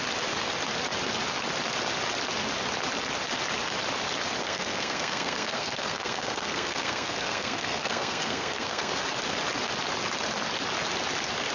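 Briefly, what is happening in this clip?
Steady rain: an even hiss of rain falling on a surface.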